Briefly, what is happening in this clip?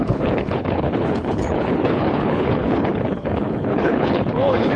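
Wind buffeting the microphone over the engines of a small Ford Festiva and a stuck SUV running and revving as the car strains on a tow strap to pull the SUV out of deep snow.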